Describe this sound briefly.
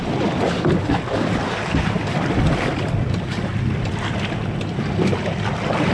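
Wind buffeting the microphone over choppy sea water lapping against a small boat's hull.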